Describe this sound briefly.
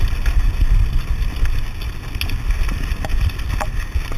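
Mountain bike descending a rough gravel track at speed. Tyre noise on the stones and wind buffeting the microphone make a steady low rush, with sharp clicks and rattles from the bike scattered through it.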